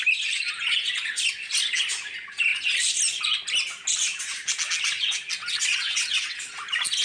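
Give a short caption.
A flock of budgerigars chattering continuously, many birds chirping and warbling over one another at once.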